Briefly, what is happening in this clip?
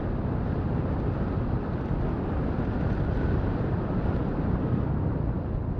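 Motorcycle on the move, heard from the rider's microphone: a loud, steady rush of wind over the microphone with the engine running underneath, its faint tone rising and falling.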